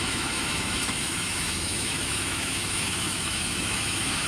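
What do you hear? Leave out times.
Oxy-fuel cutting torch cutting through steel plate, a steady hiss from the torch's flame and oxygen jet.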